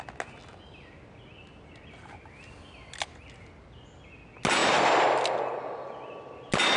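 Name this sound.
revolver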